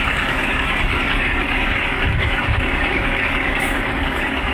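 Heavy truck's diesel engine idling steadily, with a constant hiss over the engine hum.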